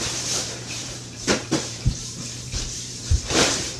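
Bean bag chair rustling, with a few short knocks and thumps as a person climbs onto it and drops into its seat, over a steady low hum.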